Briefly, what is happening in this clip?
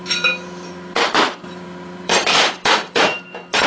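A drilling/milling machine's cutter running steadily through a steel plate held in a vise.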